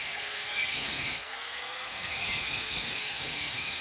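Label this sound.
angle grinder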